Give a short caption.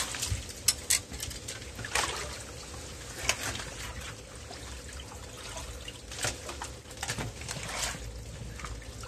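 Water trickling and dripping, with scattered small splashes and sharp clicks.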